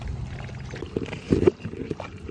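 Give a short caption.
Bare hands digging and scooping in wet mud, making irregular squelches and slaps.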